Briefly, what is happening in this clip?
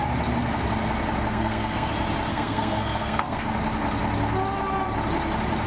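Mack E7 12-litre straight-six turbo diesel of a Mack MR690S refuse truck running steadily, with a steady high tone sounding along with it.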